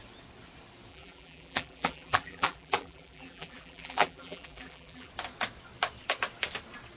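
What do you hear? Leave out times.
A large kitchen knife chopping into the hard rind of pumpkins, giving sharp knocks.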